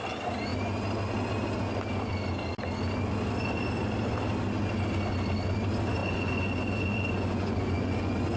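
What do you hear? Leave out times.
Off-road 4x4 crawling down a steep rocky slope: the engine runs low and steady, and the tyres grind over rock and gravel. A high, thin squeal wavers slowly up and down in pitch throughout.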